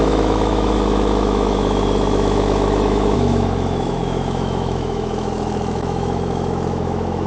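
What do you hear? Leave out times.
Pickup truck engine pulling away under load while towing a trimaran on a two-axle trailer.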